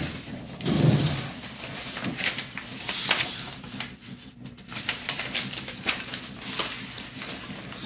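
Paper instruction sheets rustling and crinkling as they are handled, with scattered short clicks and crackles. There is a brief low murmur about half a second in, and a louder hiss of paper near the end.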